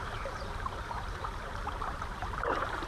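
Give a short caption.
River current running past the stones at the water's edge, a steady rush of water.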